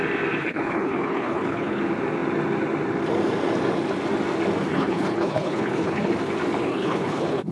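Water running and churning into a sink full of soapy dishwater, a steady rushing that gets brighter and fuller about three seconds in. It cuts off sharply near the end, giving way to a duller, steady car road noise.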